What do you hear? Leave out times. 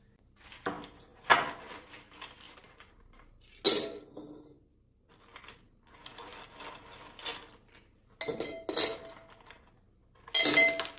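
In-shell almonds dropped by the handful into a glass footed jar, clattering and clinking against the glass in irregular bursts, with softer rattling of nuts being gathered up between.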